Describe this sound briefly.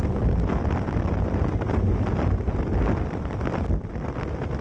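Wind rushing over a bicycle-mounted camera's microphone on a fast road descent at about 35–40 mph, a steady loud rumble.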